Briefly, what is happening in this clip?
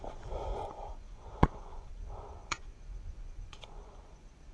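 Handling of a Nikon DSLR and its neck strap close to the microphone: a handful of sharp clicks and knocks.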